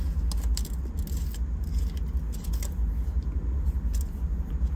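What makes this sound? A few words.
kitten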